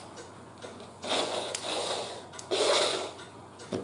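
Plastic toy-train track pieces being handled and fitted together, with a few light clicks and some soft rustling.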